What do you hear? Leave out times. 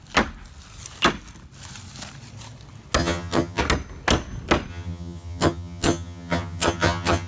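Claw hammer driving loose nails back into weathered wooden fence boards.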